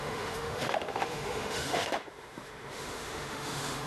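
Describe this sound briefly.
Steady mechanical hum from a running machine.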